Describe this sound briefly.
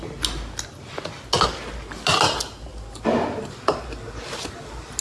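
Metal spoon clinking and scraping against a dish while separating a balut's white from its yolk: a string of irregular sharp clicks.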